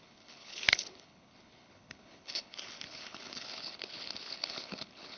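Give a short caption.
Grass blades brushing and crackling against the camera's microphone as it is pushed in among them.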